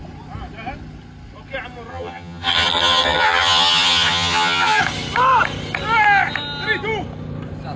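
RC buggy launching flat out up a sand hill climb: a loud rushing motor-and-tyre noise starts suddenly about two and a half seconds in and lasts about four seconds before dropping away. Voices call out over it.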